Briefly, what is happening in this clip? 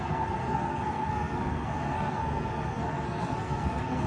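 Kawasaki C151 metro train running, heard from on board: a steady rumble of wheels on track, with a motor whine that slowly falls in pitch.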